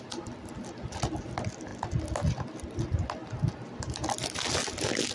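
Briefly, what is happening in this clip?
Plastic shrink-wrap being torn and crinkled off a disc case: scattered sharp clicks and rustles.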